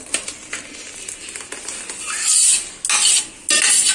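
A steel spoon scraping thick custard out of a stainless steel pan into a bowl. Two sharp clinks of the spoon against the pan come near the end.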